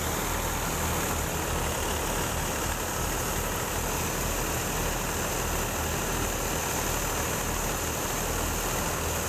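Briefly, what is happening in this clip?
Tractor-powered wheat thresher running steadily: the Fiat 480's diesel engine drives the threshing drum and belts through its PTO shaft, with a constant low engine hum under an even whirring rush.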